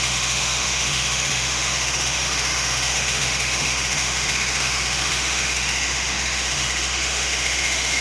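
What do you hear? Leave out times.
Detroit Diesel 6V92 two-stroke V6 diesel idling steadily, warming up after a cold start.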